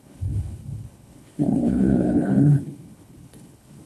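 A man's low, closed-mouth vocal sounds: a short grunt, then a longer hum lasting about a second.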